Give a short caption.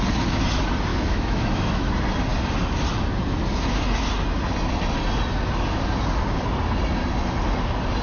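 Freight train's container flatcars rolling past close by: a loud, steady rumble of steel wheels on rail, with scattered clacks as the wheelsets cross rail joints.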